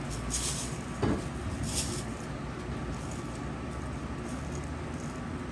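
Small plastic rhinestone boxes and bags being handled: two brief rustles and a single sharp click, like a plastic lid snapping, about a second in, over steady low room noise.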